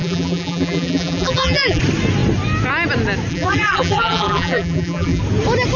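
Tractor engine running steadily while pulling a crowded trolley along a road, with high-pitched voices calling out over it from about one and a half seconds in.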